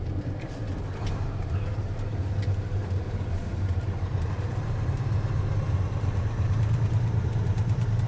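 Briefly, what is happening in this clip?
Engine and road noise of a moving vehicle heard from inside its cabin, a steady low drone.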